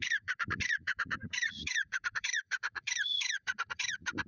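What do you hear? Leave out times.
Grey francolin calling.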